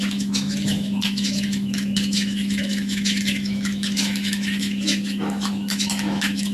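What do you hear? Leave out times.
Plastic spoon stirring and scraping a thick, sticky gel of aloe vera, glycerin and petroleum jelly in a small plastic bowl: a continuous run of small irregular clicks and squishes. A steady low hum runs underneath.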